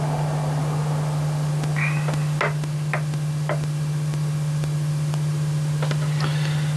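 Steady low electrical hum on the recording, with a few light clicks and taps from fly-tying tools being handled at the vise; the sharpest click comes about two and a half seconds in.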